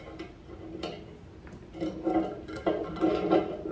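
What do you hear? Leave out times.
Irregular light metallic clicks and clinks as a bench grinder's tool rest and its mounting bolts are handled and fitted by hand.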